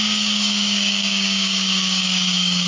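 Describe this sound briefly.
BMW S1000XR's inline-four engine through its exhaust, accelerating hard with the pitch climbing in repeated rising sweeps as it goes up through the gears.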